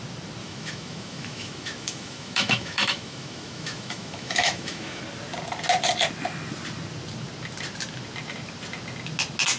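Small hard clicks and taps from craft supplies being handled on a tabletop, in four short clusters.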